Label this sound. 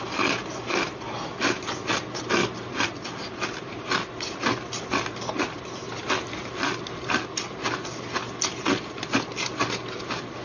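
ice chewing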